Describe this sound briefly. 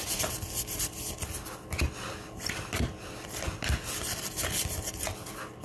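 A stack of baseball trading cards being handled: cards slid and flipped over one another with a soft rustle, and a few sharp clicks as card edges snap past each other.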